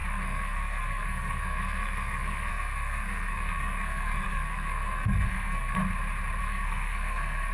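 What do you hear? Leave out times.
A truck engine idling steadily.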